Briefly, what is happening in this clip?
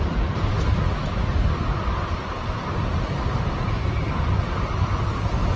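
Strong storm wind blowing on a balcony-mounted camera: a loud, continuous rumbling rush on the microphone that swells and eases slightly.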